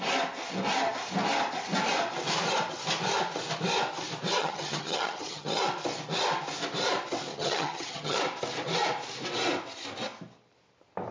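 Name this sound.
hand saw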